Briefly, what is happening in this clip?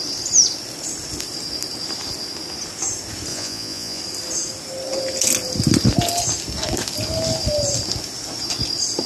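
Insects chirping in a faint, steady, pulsing high trill, with a few scattered knocks and taps.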